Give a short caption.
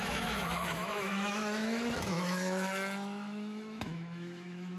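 Rally car engine revving hard.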